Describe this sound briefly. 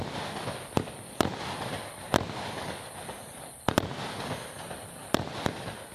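A 20 mm, 40-shot fireworks battery (Argento Sakkara cake) firing shot after shot.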